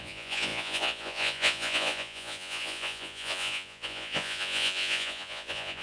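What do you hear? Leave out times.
Clear plastic shrink wrap crinkling and tearing as it is stripped off a sealed cardboard box of trading cards, a dense, unbroken run of crackles.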